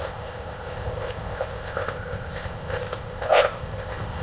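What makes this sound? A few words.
spatula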